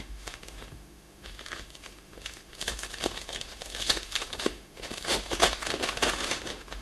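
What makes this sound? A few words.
card pack wrapper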